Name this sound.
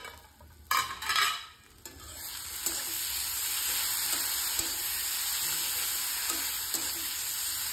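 frying food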